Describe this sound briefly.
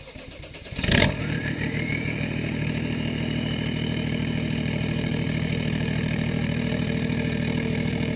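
BMW 525 TDS 2.5-litre straight-six turbodiesel started and heard at the tailpipe of its straight-through 70 mm exhaust, which has no catalytic converters.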